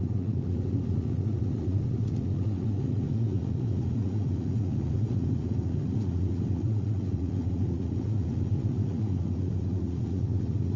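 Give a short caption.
Steady low drone of an ATR72-200's turboprop engines and propellers in flight, heard from inside the passenger cabin.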